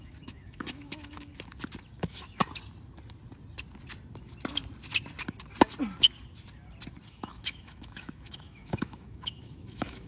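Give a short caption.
Tennis rally on a hard court: sharp pops of rackets striking the ball and the ball bouncing, at irregular intervals, with footsteps and shoe scuffs between shots.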